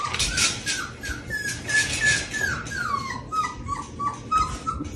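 Labradoodle puppy whining in a run of short, high whimpers, about three a second, several falling in pitch: a puppy crying for attention. Faint clicks and taps sound underneath.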